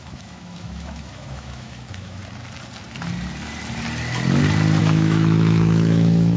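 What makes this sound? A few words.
car engine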